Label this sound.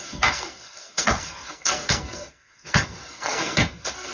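knocking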